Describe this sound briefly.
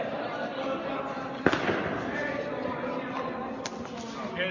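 Indistinct voices chattering in a large, echoing hall, with a few sharp knocks of a cricket ball.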